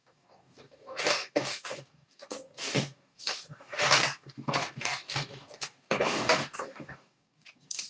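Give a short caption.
Hockey card pack wrappers being torn open and crinkled by hand, in a series of short rustling, crackling bursts with brief pauses between them.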